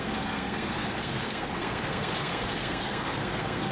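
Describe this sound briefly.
Tourist road train running along the street, heard from its open-sided carriage: a steady rumble of the motor and wheels with frequent rattles and knocks from the carriage.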